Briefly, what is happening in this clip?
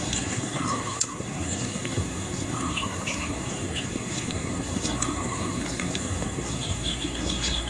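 Spoon clicking and scraping against a small wooden cup while soup is eaten.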